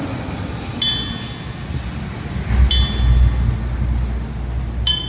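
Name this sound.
bell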